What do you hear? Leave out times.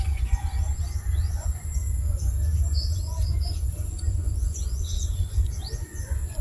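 Outdoor ambience of scattered bird chirps and calls, a few of them longer, over a steady low rumble.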